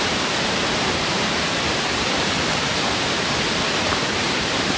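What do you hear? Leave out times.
Small, narrow waterfall pouring steadily down a mossy rock bank: an even, unbroken rushing hiss of falling and splashing water.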